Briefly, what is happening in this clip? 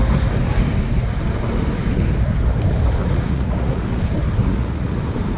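Wind buffeting the microphone of a camera riding along on a moving bicycle: a steady low rumble with a hiss over it.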